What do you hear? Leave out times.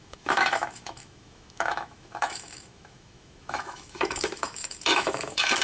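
Plastic toy ball knocked and banged against a metal muffin pan, clanking and clattering. A few separate knocks come first.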